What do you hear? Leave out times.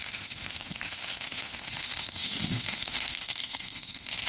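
Rice frying in a skillet over an open wood fire.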